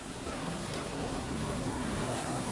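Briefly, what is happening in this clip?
Sea surf breaking and washing up a sandy beach.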